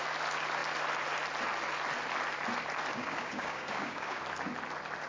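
Audience applauding: a roomful of people clapping steadily at the end of a speech.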